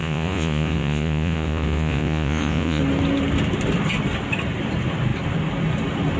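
Car engine and tyre noise heard from inside the cabin while driving on a paved road: a steady low rumble.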